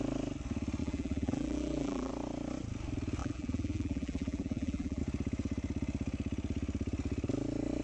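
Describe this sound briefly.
Beta 390 RR Race Edition's four-stroke single-cylinder engine running at a fairly steady, low-to-mid engine speed while riding a trail, heard close up from the rider's camera.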